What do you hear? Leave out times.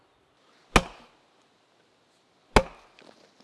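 An axe striking the top of a wooden stake, driving it into the ground.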